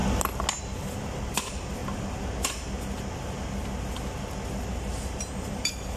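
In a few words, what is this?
hand tools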